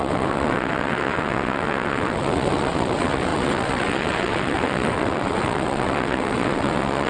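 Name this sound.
wind noise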